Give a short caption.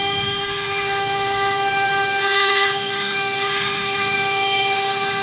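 CNC router spindle running with a steady whine while its engraving bit cuts a relief pattern into a wooden board.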